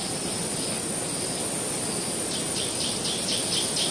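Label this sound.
insect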